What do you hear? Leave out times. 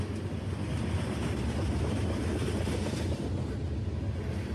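Long freight train of tank cars rolling past: a steady rumble and clatter of steel wheels on the rails, with a few brief high wheel squeals.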